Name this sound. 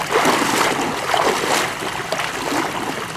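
wading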